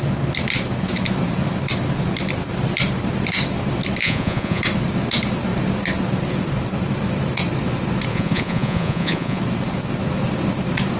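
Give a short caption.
Civivi Vision FG folding knife with a Superlock being worked open and shut over and over.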